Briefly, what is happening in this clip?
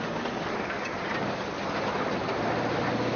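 Engine of an open off-road truck running steadily as it drives along a shallow riverbed, under a steady rush of noise.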